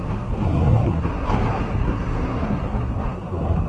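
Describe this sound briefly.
Wind rushing over an action camera's microphone while snowboarding downhill, mixed with the board sliding over packed snow.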